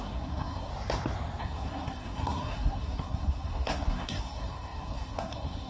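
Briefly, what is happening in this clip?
A tennis rally on a clay court.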